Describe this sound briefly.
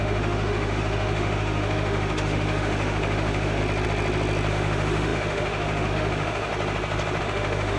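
A 1969 McCormick B-275 tractor engine runs at a steady speed while it pulls a plow through the ground. The engine note stays even throughout.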